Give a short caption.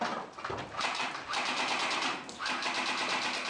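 Airsoft rifles firing full-auto in several bursts, each a rapid stream of clicks.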